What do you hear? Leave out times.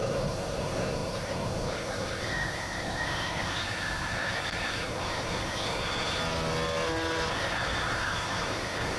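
SuperTigre 90 model engine of an RC aerobatic airplane in flight, running steadily at high revs. Its pitch rises and falls several times as the plane manoeuvres and passes.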